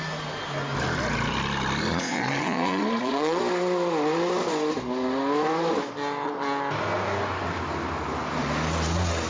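A car engine revving hard as the car accelerates away, its pitch climbing and dropping back at each gear change. It cuts off abruptly about six and a half seconds in, and another car's engine takes over with a steady low drone.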